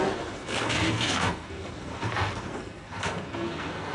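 Group of children bustling about with brooms and mops: scattered scrapes, rustles and knocks, loudest about a second in, with faint voices underneath.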